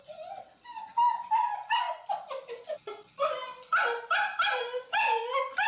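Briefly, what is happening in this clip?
Cocker spaniel howling and wailing, left alone in a fit of separation anxiety. It starts with one long wavering cry.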